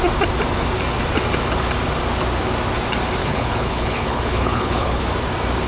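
Steady office room noise picked up by a webcam microphone, with a few faint scattered clicks.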